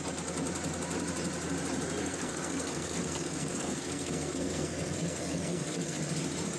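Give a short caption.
Bharat sewing machine running fast, stitching a saree in a rapid, even clatter.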